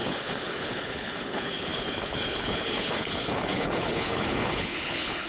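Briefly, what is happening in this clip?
Jet airliners passing low overhead on landing approach, one after the other. First a Korean Air Boeing 777 with its gear down: a rushing jet noise with an engine whine that falls in pitch as it goes over.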